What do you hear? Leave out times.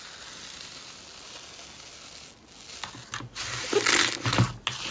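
Hands squeezing and pressing slime: a long run of small crackling pops as trapped air is squeezed out.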